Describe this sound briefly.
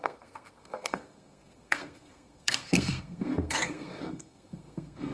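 Handling noises from a plastic margarine tub being picked up and its lid pulled open, with scattered knocks, clicks and short scrapes against the table.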